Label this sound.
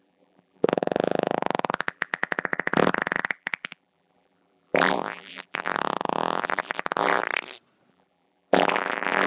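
fart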